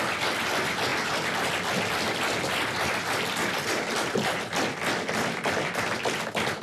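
Audience applauding: many hands clapping at once, holding steady and then tailing off near the end.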